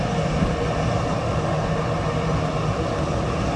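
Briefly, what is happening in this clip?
Airbus A330neo's Rolls-Royce Trent 7000 turbofan engines running, a steady jet rumble with no breaks.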